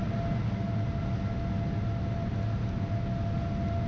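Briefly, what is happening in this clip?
Boeing 787-9's GEnx-1B turbofan engines running at taxi power: a steady rumble with a whine.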